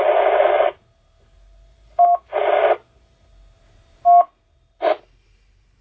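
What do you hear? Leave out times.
Abbree AR-2520 dual-band FM mobile radio's receive audio between stations' overs.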